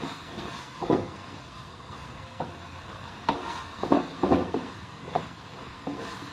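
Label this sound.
stirring wok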